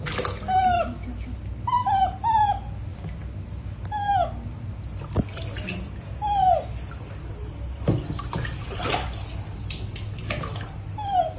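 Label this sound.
monkey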